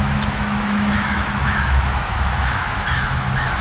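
A bird calling outdoors in a series of short, arched calls, several in a row, over a low steady hum.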